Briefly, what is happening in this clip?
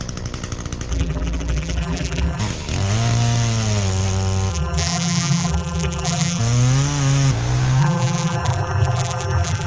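Chainsaw cutting a dead pine, loud, with a few sharp cracks.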